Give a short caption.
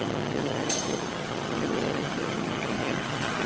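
O-scale model trams running on the layout: their small electric motors hum steadily, with many fine clicks from the wheels on the track.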